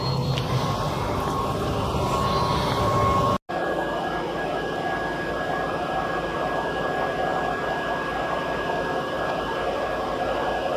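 Steady running drone of workshop machinery. About three and a half seconds in there is a brief dropout, and after it a thin steady high whine sits over the drone.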